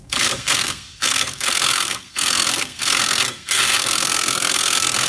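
Cordless impact driver hammering on a tight lawn mower blade bolt in several short bursts, then one long continuous run. The gun is struggling: the bolt is not coming undone.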